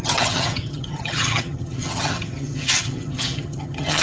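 Liquid dye splashing and sloshing in a foil pan as it is scooped up with a cut-off plastic bottle and poured over pussy willow branches: several short splashes, the loudest near the end.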